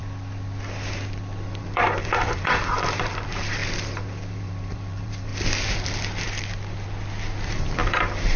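A black USB cable being handled on a wooden table: its plug ends tap and click against the tabletop a few times about one and a half seconds in, with rustling as the cable is uncoiled. Near the end there is more clattering as the cable is put down.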